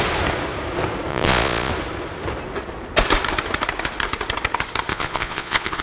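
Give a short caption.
Fireworks.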